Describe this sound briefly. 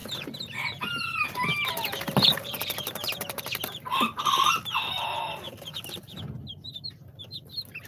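Baby chicks peeping, with many short, high chirps.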